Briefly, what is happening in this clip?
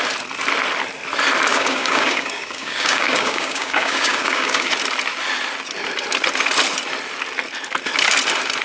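Mountain bike riding fast down a dirt and rock singletrack: tyres crunching over loose gravel and rock while the frame and chain rattle and clatter over the bumps, with many sharp knocks.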